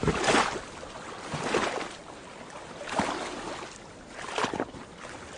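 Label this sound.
water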